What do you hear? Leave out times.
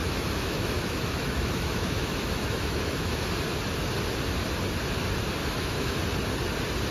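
Upper Tahquamenon Falls, a wide river waterfall, pouring over its ledge: a steady, deep rush of falling water.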